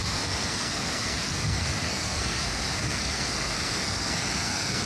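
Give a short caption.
Water of the Fonte Luminosa falling from its large tiered cascade basins and spray jets, a steady, even rushing hiss.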